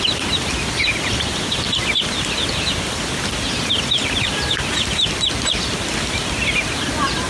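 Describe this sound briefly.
Flock of young ducks and ducklings peeping, faint, with short high peeps coming in quick runs again and again.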